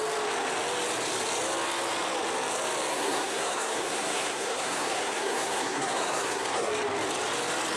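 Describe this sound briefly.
Several winged sprint cars' V8 engines running at race speed around a dirt oval, loud and steady, their pitch swelling and falling as the cars circle and pass.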